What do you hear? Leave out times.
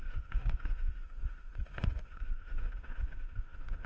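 Mountain bike descending a dirt trail.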